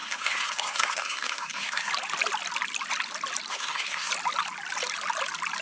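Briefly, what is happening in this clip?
Shallow forest stream flowing over a stony bed: a steady trickle with many small splashes, unchanging throughout.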